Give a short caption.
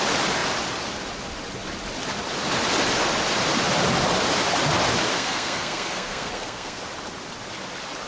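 Ocean surf.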